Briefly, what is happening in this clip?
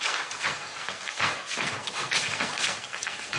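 Gordon Setter puppies scrabbling and rolling on a paper-covered floor: irregular scratching, crinkling and tapping of paws and claws on the paper.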